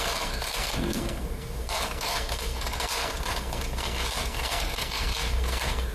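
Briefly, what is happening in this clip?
Plastic Rubik's-type puzzle cube being turned quickly by hand: a steady run of small, irregular plastic clicks and clacks as the layers snap round.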